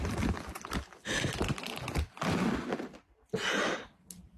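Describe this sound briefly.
Rustling and rubbing against a phone's microphone as it is handled, in several irregular bursts.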